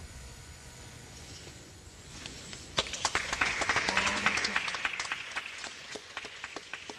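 Audience applause breaking out suddenly about three seconds in, peaking quickly and then thinning out, over a low background hum.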